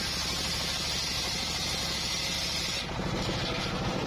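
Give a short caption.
Homemade engine-driven circular saw bench ripping a gmelina (white teak) plank: a steady high hiss of the blade in the wood over the running engine.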